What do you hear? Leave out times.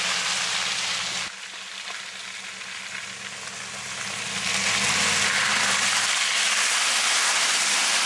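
Chevy Silverado pickup engine revving up and down several times while driving through mud, with a loud rushing hiss of spinning tyres spraying mud and water.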